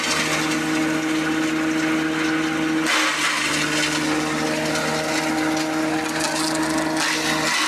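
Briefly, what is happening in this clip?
Tractor-driven EMKAY shredder running steadily while cassava stems are fed in and ground up, a constant mechanical drone with occasional cracks as stems are chopped.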